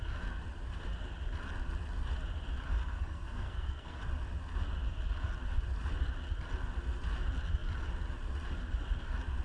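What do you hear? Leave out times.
Inline skate wheels rolling steadily on asphalt, a continuous road rumble mixed with wind buffeting the camera microphone.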